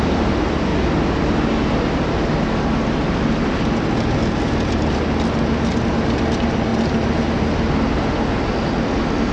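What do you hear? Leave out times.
Machinery of a scrap washing machine crushing and sorting line running: a loud, continuous industrial din with a steady low hum, unchanging throughout.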